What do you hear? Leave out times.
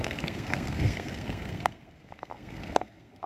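Typhoon-force wind gusting and buffeting the microphone, with heavy rain on the street.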